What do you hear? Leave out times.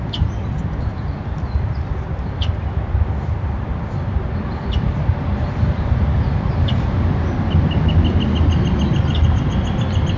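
A steady low rumble underneath, with a few short, sharp bird chips scattered through.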